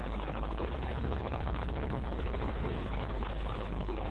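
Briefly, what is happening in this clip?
Piper PA-12 Super Cruiser's engine and propeller running, heard loud from inside the cockpit during a short beach landing.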